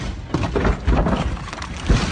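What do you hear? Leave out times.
A car crashing off the road, heard from inside the cabin.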